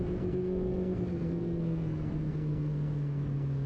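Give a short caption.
Mercury 115 Pro XS four-stroke outboard driving a small speedboat at speed.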